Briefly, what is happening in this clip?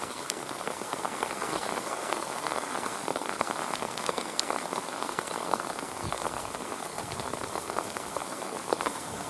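Steady rain falling.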